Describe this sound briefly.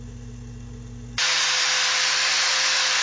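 Three power tools working steel one after another. First a Milwaukee portable band saw cuts steel.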